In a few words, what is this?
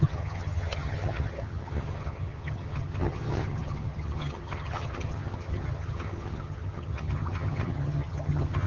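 water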